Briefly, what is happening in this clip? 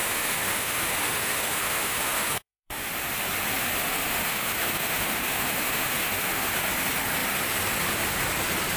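Waterfall cascading over boulders.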